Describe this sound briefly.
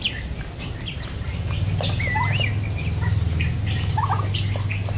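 Young turkeys peeping and chirping as they feed.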